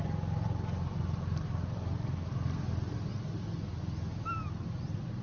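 A steady low engine rumble with an even pulse, like a motor idling. A single short high chirp sounds about four and a half seconds in.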